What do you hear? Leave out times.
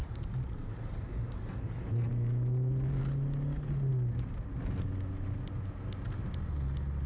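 Car engine and road noise heard from inside the moving car's cabin.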